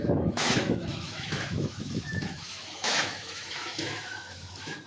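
Packing machine running, with a short hiss that comes back at an even pace about every two and a half seconds over a low mechanical clatter.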